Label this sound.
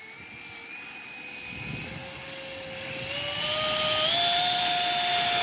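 electric ducted fan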